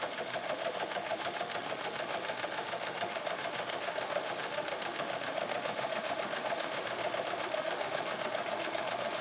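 Kenmore 158.1750 sewing machine running its 1.2-amp motor and stitching steadily through four layers of medium-weight upholstery fabric at a short stitch length. It makes a rapid, even clatter of needle strokes over the motor's hum, getting slightly louder about five and a half seconds in.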